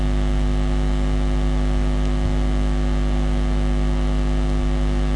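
Steady electrical mains hum, a low even drone with a stack of higher overtones, unchanging throughout.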